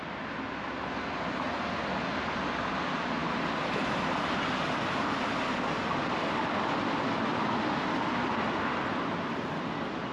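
Steady rushing noise of a passing vehicle, building to a peak about halfway through and easing off again, with a single sharp click just after the start.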